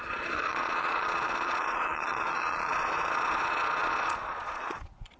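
Metal lathe turning while a parting tool cuts through a 5/8-inch round bar, a steady scraping cut with a faint whine. It stops about four and a half seconds in.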